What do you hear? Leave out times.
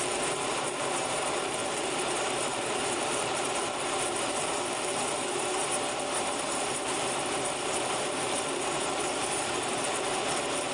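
Cremation furnace running: the burner and blower make a loud, steady noise with a low hum in it, as the fire burns hot inside the chamber.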